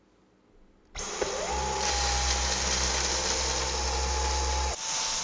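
Dyson V11 Torque Drive cordless stick vacuum switching on about a second in: its motor whine climbs in pitch and settles into a steady high whine. A low hum underneath drops away about a second before the end while the whine runs on.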